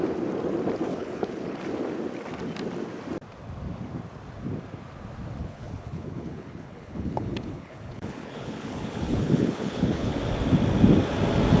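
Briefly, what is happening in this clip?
Wind rushing over the microphone with outdoor noise.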